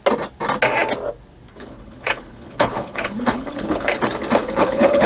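Computerised embroidery machine starting its first stitch-out. After a few knocks about half a second in, the needle clatters in a fast, even rhythm while the motor's hum rises in pitch and settles into a steady tone as it comes up to speed.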